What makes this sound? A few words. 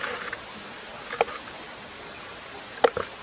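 insects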